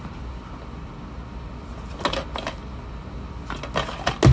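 Plastic DVD cases clicking and knocking against each other as they are handled: a few light clicks about halfway through, then a louder clatter of sharp knocks near the end.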